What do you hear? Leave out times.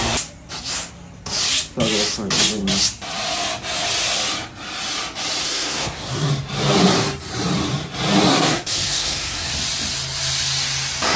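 Surfboard foam blank being sanded by hand with a sanding block and sandpaper.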